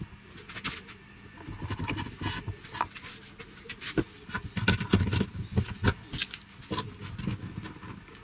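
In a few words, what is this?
electric drill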